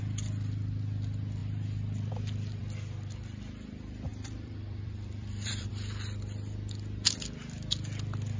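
Footsteps scuffing and clicking on a leaf-strewn paved path, irregular, with the sharpest clicks about seven and seven and a half seconds in, over a steady low hum.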